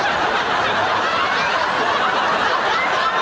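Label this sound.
audience laughter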